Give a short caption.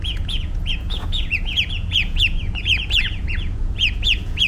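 Ducklings peeping.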